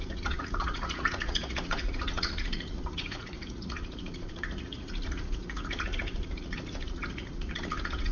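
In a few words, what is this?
brush rinsing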